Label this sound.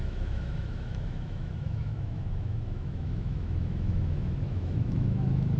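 rumble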